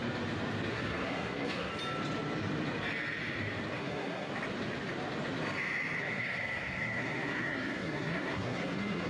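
O-gauge model tram running on the layout's track, its wheels rolling with a high squeal that comes and goes, longest from about five to eight seconds in.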